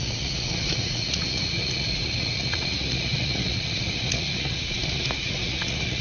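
Wood fire in a fireplace crackling faintly, with scattered sharp pops at irregular times over a low steady rumble.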